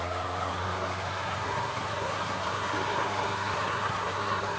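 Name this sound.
forklift engine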